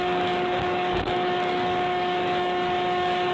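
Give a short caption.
Steady hum of a model plane's electric motor and propeller, with two held tones over a constant hiss, as carried over the FPV video link.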